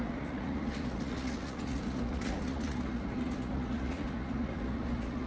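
London Underground S7 stock train (Bombardier Movia) running at steady speed, heard from inside the carriage. A steady traction hum sits over wheel-on-rail rumble, with a few sharp clicks from the rails.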